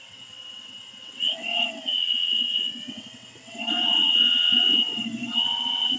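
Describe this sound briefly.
Cordless drill spinning a buffing pad over fresh paint, its motor whine rising and falling in spurts as the trigger is worked.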